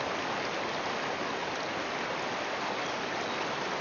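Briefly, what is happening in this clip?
Shallow river rapids rushing over rocks, close up at water level: a steady, loud rush of water.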